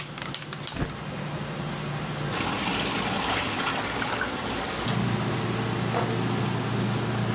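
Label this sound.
water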